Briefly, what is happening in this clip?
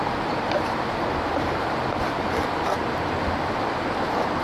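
Steady rush of a rocky stream flowing, with a few faint clicks of a knife and a stick against a small cooking pot.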